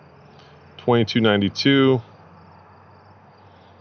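Insects chirping in the background: a faint, rapid pulsed trill, high in pitch, going on steadily. A man's voice speaks briefly about a second in.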